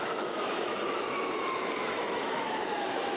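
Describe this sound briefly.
R160B subway train pulling into an elevated station: its wheels rumble loudly on the rails as it rolls along the platform, under a steady electric motor whine.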